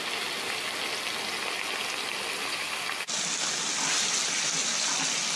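Fish pieces, dill and spring onion greens sizzling in hot oil in a pan, a steady hiss as the herbs fry down and wilt. The sizzle turns louder and brighter about halfway through.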